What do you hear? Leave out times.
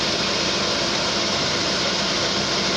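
Fire engines running their pumps: a steady loud mechanical noise, a constant hum under a broad hiss.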